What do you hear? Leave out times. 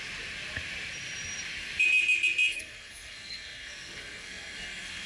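Steady street traffic noise from cars and buses passing slowly.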